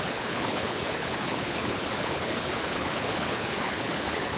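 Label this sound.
creek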